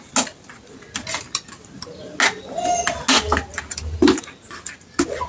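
A handful of faint, irregular clicks and light knocks, the loudest about three seconds in.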